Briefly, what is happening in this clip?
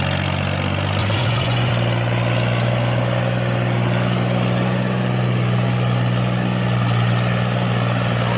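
A tractor engine sound runs steadily at a low, idling pitch.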